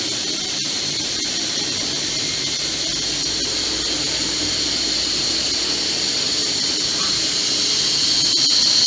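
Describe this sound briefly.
Z-scale model trains running on the layout: a steady high hiss and whine of tiny motors and wheels on the track, with scattered faint clicks.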